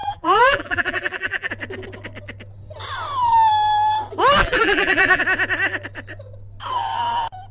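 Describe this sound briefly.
Loud, high-pitched laughter in several bouts: long runs of rapid ha-ha-ha pulses whose pitch slides up and down, with short breaks between bouts.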